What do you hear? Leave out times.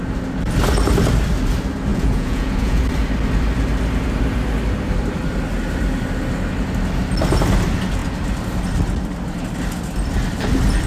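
Scania DC9 five-cylinder diesel engine of a double-decker bus running at a steady speed.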